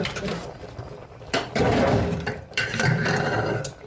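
Indistinct voice sounds, loudest about two seconds in, with a few light clicks.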